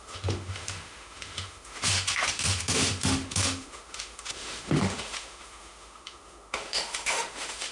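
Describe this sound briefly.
Irregular clicks and knocks of hard plastic stick-vacuum parts being handled and fitted together: the pipe, floor nozzle and cyclone attachment going onto the body, in several bursts.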